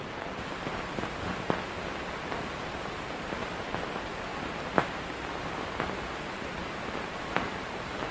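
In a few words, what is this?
film noise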